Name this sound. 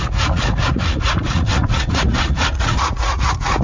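handsaw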